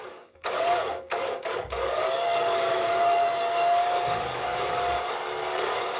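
Truck-mounted electric winch motor running under load, dragging a shed on its skids. It starts and stops in a few short bursts, then from about one and a half seconds in runs steadily with a high whine.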